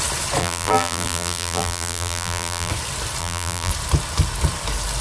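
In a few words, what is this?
frying onions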